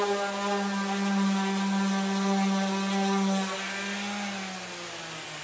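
Electric orbital sander running steadily on a stripped oak tabletop, then switched off about three and a half seconds in, its motor winding down with a slowly falling pitch.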